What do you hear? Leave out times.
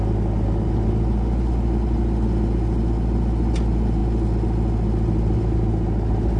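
Diesel engines of a JCB 3DX backhoe loader and an Escorts tractor running steadily at an even pitch. A few knocks and thuds stand out.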